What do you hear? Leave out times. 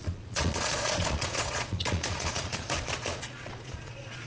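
Hands pressing and packing potting soil down around a pothos's roots in a pot, soft crackling and rustling.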